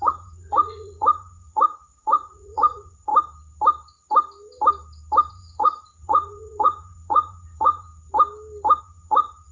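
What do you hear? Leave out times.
White-breasted waterhen calling.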